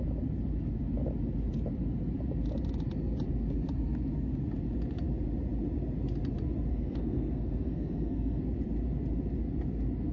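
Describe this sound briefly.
Steady, deep rumble of an Airbus A320-family jet airliner's engines and rushing air, heard inside the passenger cabin during the climb after take-off.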